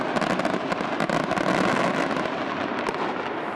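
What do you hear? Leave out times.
Daytime fireworks.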